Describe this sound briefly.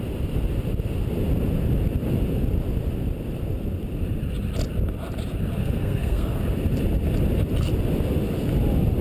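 Steady low rumble of wind buffeting the microphone, the rush of airflow during a glide.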